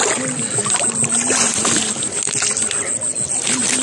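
Paddles dipping and splashing beside a small inflatable boat, with light knocks of the paddles, the sharpest about two and a half seconds in. A faint wavering hum sits behind it.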